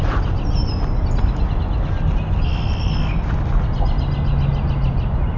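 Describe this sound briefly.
Outdoor ambience.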